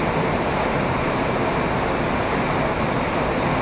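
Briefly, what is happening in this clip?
Steady heavy rain, a loud even rushing hiss with no let-up.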